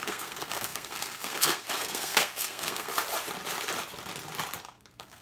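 Plastic packaging crinkling and rustling as a small collectible figure is unwrapped by hand, with a few sharper crackles; it pauses briefly near the end.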